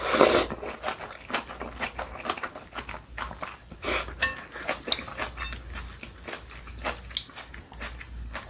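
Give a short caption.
Close-miked eating: wet slurping of thin wheat noodles in broth, with moist chewing and lip smacks.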